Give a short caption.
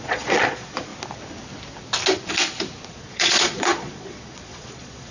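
Bolt action of a Krag rifle in .30-40 Krag being handled.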